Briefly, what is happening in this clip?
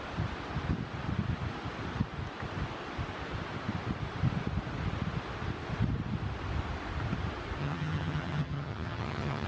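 Wind buffeting the microphone in uneven gusts, with a low rumble over a steady rushing hiss.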